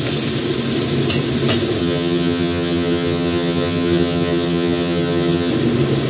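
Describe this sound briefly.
Sliced bitter melon sizzling steadily in a hot oiled wok as it sautés toward half-cooked.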